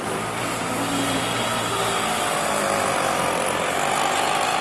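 Steady road traffic noise, a continuous din of vehicles with faint held tones over it.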